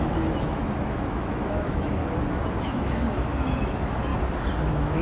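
Steady outdoor background noise with a low rumble, and a bird giving a short high chirp that dips and rises again, repeated about every three seconds.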